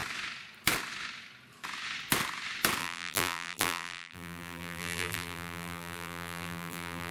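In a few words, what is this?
gunshot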